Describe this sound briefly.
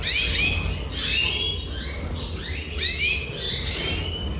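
Male red siskin singing: a fast, continuous twittering of quick chirping notes with short pauses.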